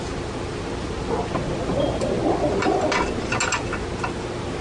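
A few light, irregular metallic clicks and taps, mostly in the second half, from a hand wrench working the nuts that hold the alternator onto its studs on a Norton Commando.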